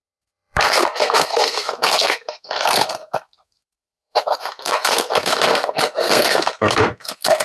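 A shiny foil poly mailer crinkling and crackling as it is handled and torn open at the top. The sound comes in two spells, starting about half a second in, with a brief pause in the middle.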